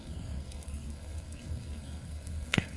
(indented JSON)
{
  "title": "Parque Dos Bravos, R. Dr. Alfredo da Silva Sampaio, São Bento, Portugal - Echoes",
  "date": "2019-08-11 12:09:00",
  "description": "Echo in space as they made a bonfire to burn leaves and pruning waste.",
  "latitude": "38.66",
  "longitude": "-27.20",
  "altitude": "88",
  "timezone": "Atlantic/Azores"
}